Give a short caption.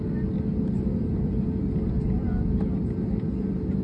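Steady jet airliner cabin noise while the plane taxis, a low rumble with a steady hum from the engines, and faint passenger voices murmuring underneath.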